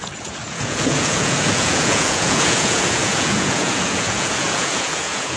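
Steady rush of sea water washing against the shoreline rocks, swelling about half a second in and then holding.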